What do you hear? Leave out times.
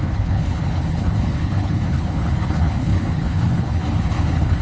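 Kitchen background: a steady low hum, with a few brief clatters.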